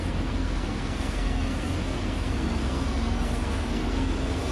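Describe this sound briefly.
A vehicle running steadily, a constant humming tone over low rumbling noise.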